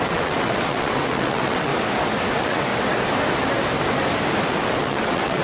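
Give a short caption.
Gray Wolf River water running, a steady even rush of sound.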